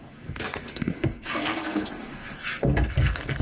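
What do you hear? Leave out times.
Irregular knocks and clatter with liquid sloshing and gurgling as a drum drain auger's cable is worked into a kitchen sink drain clogged with grease.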